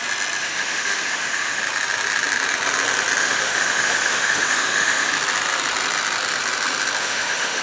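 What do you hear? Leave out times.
OO gauge model locomotive running on the layout track.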